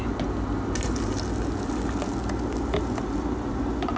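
Thick blended green smoothie pouring slowly from a blender cup into a plastic pitcher, faint and wet, with a few soft ticks of the cup against the pitcher.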